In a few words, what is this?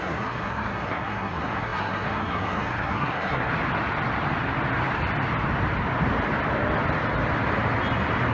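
road traffic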